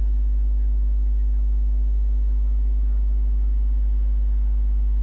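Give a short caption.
Steady low-pitched hum with a fainter steady tone above it, unchanging throughout.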